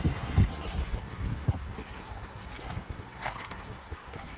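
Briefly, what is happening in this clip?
Wind buffeting the microphone in uneven gusts, over the steady wash of lake water lapping against a stony shore.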